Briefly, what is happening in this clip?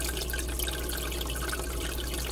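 Saltwater aquarium's water circulation: a steady trickling and bubbling over a low steady hum.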